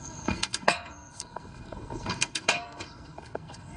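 Torque wrench and hand tools working on the rear suspension bolts: a run of small ratchet ticks, with two sharp metallic clicks that ring briefly, about a second in and again near three seconds, as the bolts are tightened to 40 newton meters.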